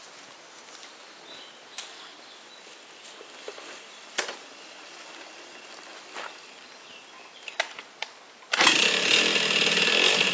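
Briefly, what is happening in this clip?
Two-stroke 50cc engine of an MBK 51 moped fitted with a Doppler ER1 kit, a Dellorto PHBG 15 mm carburettor and a Doppler air box, jetted too lean, passing by under throttle.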